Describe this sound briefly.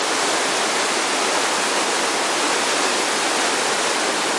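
Steady rushing of water from a waterfall and rocky stream.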